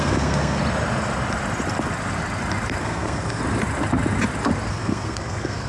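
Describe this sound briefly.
Steady outdoor background noise.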